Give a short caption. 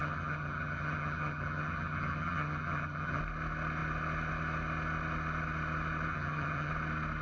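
Suzuki King Quad 400 ATV's single-cylinder four-stroke engine running steadily at riding speed.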